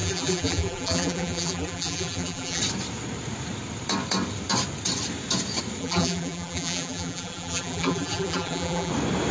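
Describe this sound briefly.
A spatula scraping and clacking against a wok as gobi manchurian is stirred, in runs of quick knocks, over a steady sizzle of frying.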